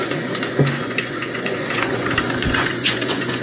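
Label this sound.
clicks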